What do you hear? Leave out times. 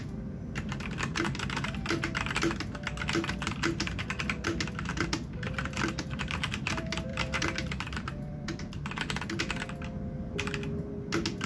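Fast, continuous typing on a Machenike K500 mechanical keyboard: a dense run of key clicks with a few brief pauses.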